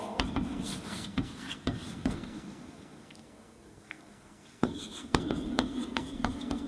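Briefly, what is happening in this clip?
Chalk writing on a blackboard: quick taps and scratchy strokes in spells, with short quieter pauses between words.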